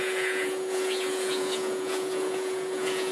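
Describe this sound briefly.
CNC milling machine with an end mill cutting wood: the spindle running and the cutter chewing through the timber over a steady hiss from the stepper motors.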